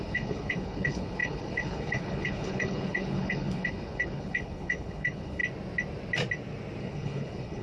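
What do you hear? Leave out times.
Car cabin noise, a steady rumble of engine and tyres.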